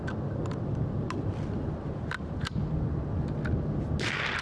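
Sharp metallic clicks from hands handling a scoped rifle's action, about six spread over the seconds, then a short scraping rush near the end.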